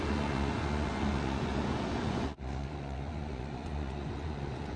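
Indian Railways WAP-7 electric locomotive standing at the platform, its blowers and machinery running with a loud, steady drone over a low hum. The sound drops out for an instant about halfway through, then carries on slightly quieter.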